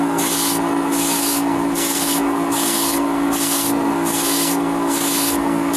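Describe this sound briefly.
Iwata Neo airbrush spraying paint.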